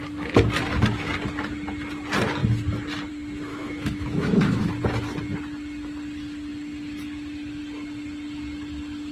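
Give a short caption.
Two golden retrievers play-fighting.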